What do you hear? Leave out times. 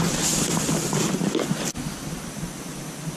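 Close handling of a small clear plastic tackle box of soft plastic baits: a few sharp plastic clicks, one as the lid snaps open, over faint rustling as the baits are picked through.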